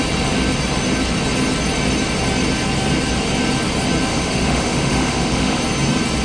Sound effects > Other mechanisms, engines, machines
Hydraulics Moving
Recorded the sound of an adjustable desk that I bought recently using my laptop. Lasts 9.5 seconds before finishing with a thud.